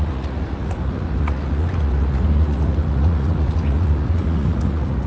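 A steady low outdoor rumble, with a few faint scuffs of footsteps on gritty concrete.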